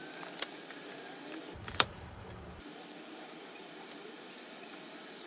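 Small scissors snipping around a cut-out figure in clear plastic film: a string of faint, irregular clicks, the sharpest about one and a half seconds in.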